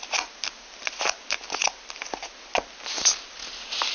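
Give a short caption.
Irregular light clicks, taps and short paper rustles as a cat's paw bats at pens on a sheet of paper.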